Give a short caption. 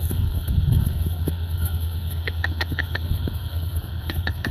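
Outdoor field ambience.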